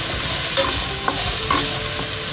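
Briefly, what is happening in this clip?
Diced green beans and garlic sizzling in hot oil in a non-stick frying pan while a wooden spatula stirs them, with several light scrapes and knocks of the spatula against the pan over a steady sizzle.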